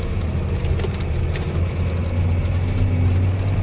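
Truck engine running steadily in a low drone while the truck crawls over a rough dirt road, heard from inside the cab, with a few faint clicks about a second in.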